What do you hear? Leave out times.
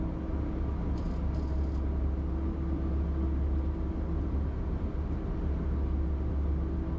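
Vehicle engine and drivetrain running steadily, heard from inside the cab while driving over a snow-covered track: a constant low hum with a steady tone above it.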